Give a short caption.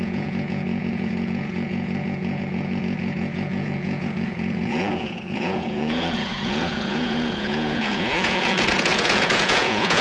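Radio-controlled car's motor running hard.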